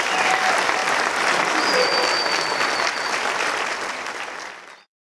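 Concert audience applauding, with a long high whistle from the crowd in the middle; the applause fades out and stops about five seconds in.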